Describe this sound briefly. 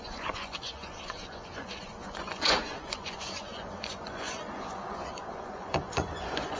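A handful of faint clicks and light taps as a chrome cab roof light and its rubber gasket are handled and set against a truck's metal roof.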